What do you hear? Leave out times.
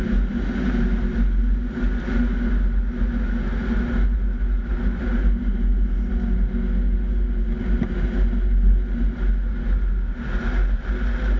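Nissan Patrol Y60 driving on a dirt road, heard from under the vehicle beside the rear axle. A steady rumble of tyres, road and drivetrain with heavy wind buffeting on the microphone, and a few brief knocks.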